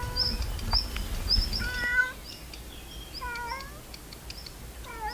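A domestic cat meowing about four times, drawn-out meows that bend in pitch. Over it a female redstart repeats short high alarm notes about twice a second, an alarm call set off by the cat's presence near her nest.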